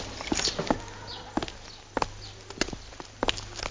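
A string of sharp, irregularly spaced taps or knocks, roughly two or three a second, over a steady low hum.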